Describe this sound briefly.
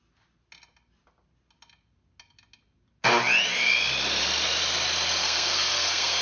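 A few faint taps.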